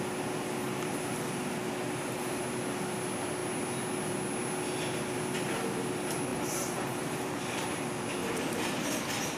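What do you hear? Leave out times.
Inside an R142 subway car running through a tunnel: steady rumble of wheels on rail and running gear under a constant hum.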